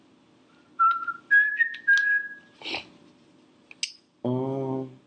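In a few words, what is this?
whistling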